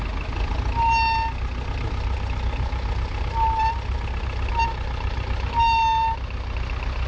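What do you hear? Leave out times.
A 1961 Massey Ferguson 35's 2.5-litre four-cylinder diesel engine runs steadily under load, pulling a two-furrow plough, as a low, even rumble.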